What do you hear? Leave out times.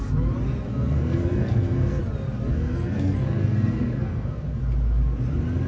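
Wheel loader's diesel engine running, heard from the cab, revving up and down as the machine works forward, with a whine that rises and falls in pitch along with the revs.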